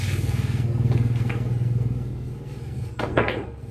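A motor vehicle's engine running nearby: a low, rapidly pulsing hum that swells about a second in and then fades away. A short sharp noise follows near the end.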